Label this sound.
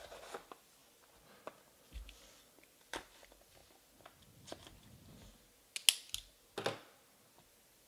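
shrink wrap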